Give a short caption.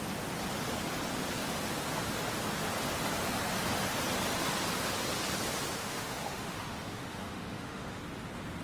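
Small waterfall of rainwater gushing over a pond outlet, swollen after a heavy downpour.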